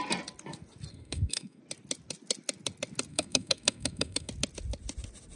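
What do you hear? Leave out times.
Wheat flour being sifted through a stainless-steel sieve shaken over a steel bowl.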